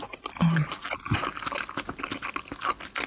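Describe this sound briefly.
Close-miked chewing and biting of a big steamed pork momo dumpling, a steady run of small wet crackles.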